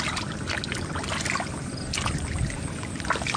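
Hands splashing and squelching in shallow muddy water: a run of small wet splashes and drips, with a couple of sharper splashes near the end.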